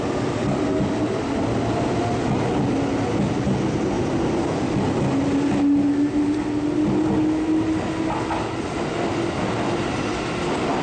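Meitetsu 6800 series electric train, two sets coupled, pulling out of the platform and gathering speed past the listener: a steady wheel rumble and clatter, with a faint motor whine that rises slowly in pitch.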